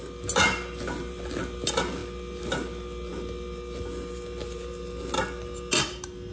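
Wire balloon whisk knocking and scraping against a stainless steel mixing bowl while folding cake batter into beaten egg whites: a handful of sharp clinks, the loudest about half a second in and just before six seconds, over a steady hum.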